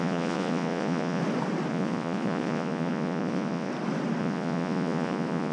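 Fast mountain-river rapids rushing steadily around an inflatable raft, splashing whitewater close to the microphone.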